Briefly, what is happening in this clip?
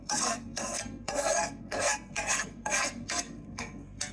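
Silicone spatula scraping curry out of a metal pan into a bowl.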